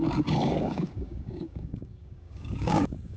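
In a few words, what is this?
lion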